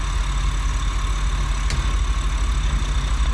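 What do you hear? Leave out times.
Motor yacht's engines idling steadily at slow docking speed, a constant low hum.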